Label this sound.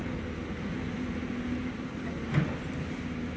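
siren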